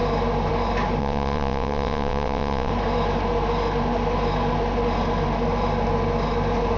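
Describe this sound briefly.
Steady machine hum with several constant tones, unchanging throughout.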